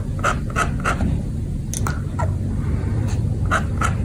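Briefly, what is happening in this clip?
Steel dip-pen nib scratching across paper in runs of quick short hatching strokes, with brief pauses between the runs.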